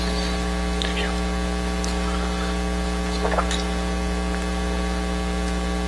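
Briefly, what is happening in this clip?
Steady electrical mains hum, made of several unchanging tones.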